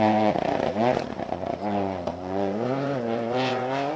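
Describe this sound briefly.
Ford Fiesta R2T rally car's turbocharged three-cylinder engine revving hard, its pitch rising and falling with throttle and gear changes.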